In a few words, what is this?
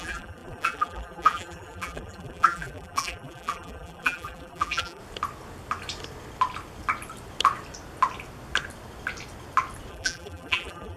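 dripping faucet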